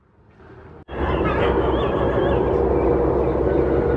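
Silence for about a second, then a steady outdoor background: wind rumbling on the microphone, with a few faint bird calls.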